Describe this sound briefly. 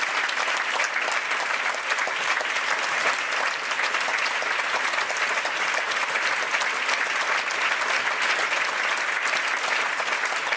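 Theatre audience applauding steadily, many hands clapping at once.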